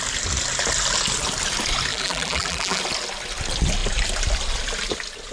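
A small stream of spring water trickling and flowing over rocks, a steady splashing rush, with a dull low bump about three and a half seconds in.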